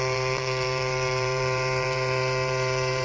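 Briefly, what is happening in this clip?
Small unmanned crop-spraying helicopter in flight.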